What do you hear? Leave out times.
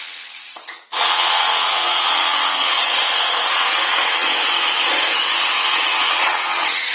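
Electric power tool sanding or grinding, a steady hissing noise. It starts with a short burst that fades.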